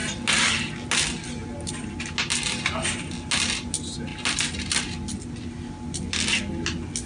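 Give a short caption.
Loose coins clinking and clattering against one another and the countertop in dozens of short, irregular clicks as they are set down and pushed across a shop counter.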